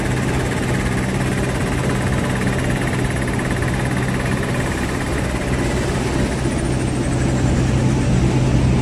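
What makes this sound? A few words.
paper rewinder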